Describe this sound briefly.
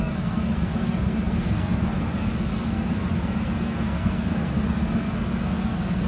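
Steady low drone of an idling engine, unchanging throughout.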